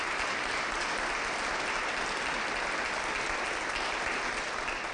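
Large audience applauding, a dense steady clatter of many hands clapping that fades away near the end.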